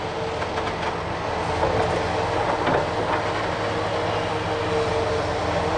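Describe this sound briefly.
Large Hitachi hydraulic excavator running under load: a steady diesel drone with a whining tone that wavers in pitch as it works, and scattered clanks and knocks of the bucket and soil being dumped into a dump truck bed.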